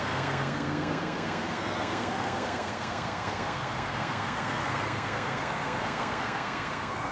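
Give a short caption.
Road traffic: cars passing.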